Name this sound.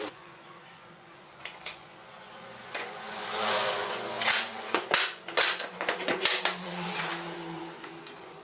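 wood boards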